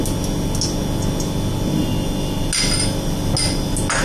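Steel spoon clicking against a non-stick kadhai while ghee is scraped off into the pan: three sharp clicks near the end, about half a second to a second apart.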